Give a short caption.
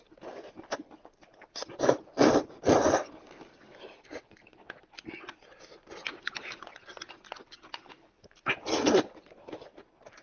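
Close-up eating sounds.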